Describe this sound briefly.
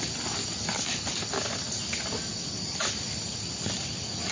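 Scattered light knocks and rustles as a dodos harvesting chisel on a pole is worked against an oil palm's trunk and frond bases. A steady high insect drone runs underneath.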